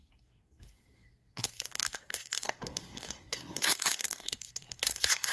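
A 2023 Upper Deck AEW trading card pack being torn open, its wrapper crinkling and crackling. The tearing starts about one and a half seconds in and keeps on.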